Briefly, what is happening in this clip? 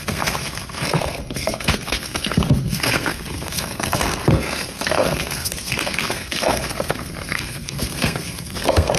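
Blocks of chalk being crushed and crumbled by hand: an irregular run of crisp cracks and crunches, with a few sharper snaps among them.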